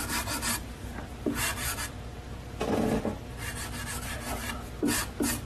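Fingers rubbing spackling paste into nail holes on painted crown molding: a series of faint, short rubbing strokes, several in quick succession at first and single ones later.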